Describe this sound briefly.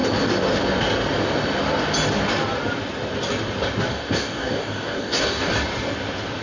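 Passenger train running on the rails, heard from inside a coach, with a steady rumble of wheels and scattered sharp clicks from the track.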